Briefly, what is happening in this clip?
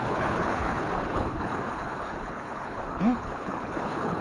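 Sea surf washing and breaking against a rocky shoreline, a steady rush of water.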